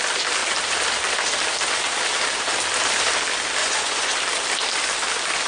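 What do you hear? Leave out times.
Water from a small waterfall spattering onto rocks: a steady hiss of falling water with scattered small drop splashes.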